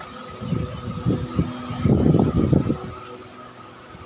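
Steady hum of a large electric air-cooler fan, holding several even tones. Irregular low bumps and rumbles from about a second in to about three seconds in.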